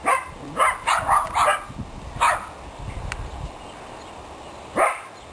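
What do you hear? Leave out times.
Dogs barking during rough play.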